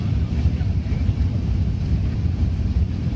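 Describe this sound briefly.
Steady, low cabin drone of an Airbus A380-800 climbing out: its four Engine Alliance GP7270 turbofans and the airflow, heard from a window seat by the wing.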